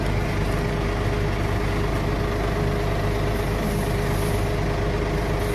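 Steady mechanical drone with a constant low hum, unchanging throughout.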